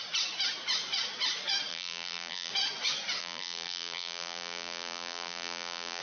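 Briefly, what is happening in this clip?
Flameback woodpecker calling.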